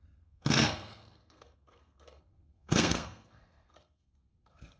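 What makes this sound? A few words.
two-stroke engine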